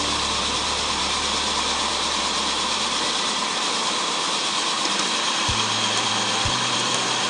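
Accucraft Ruby #5 live steam locomotive running in place with its driving wheels spinning, giving a steady hiss of steam and the whir of its running gear.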